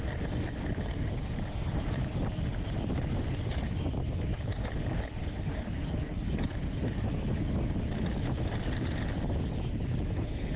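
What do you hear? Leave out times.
Steady wind rush on the microphone of a camera riding on a moving mountain bike, mixed with the low rumble of the bike rolling fast over a dirt trail.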